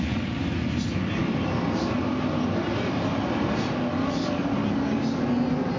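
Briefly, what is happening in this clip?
BriSCA F1 stock cars' V8 engines running on track as a pack, a steady, loud engine drone whose pitch rises and falls as the cars lap.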